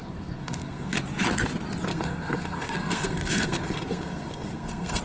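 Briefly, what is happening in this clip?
Snap-off utility knife blade cutting through packing tape and wrapping on a cardboard box: a few sharp clicks and scratches.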